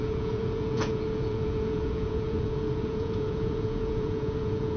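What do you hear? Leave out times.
Inside an electric suburban passenger train running between stations: a steady whine over the low rumble of wheels on the track, with a few faint clicks.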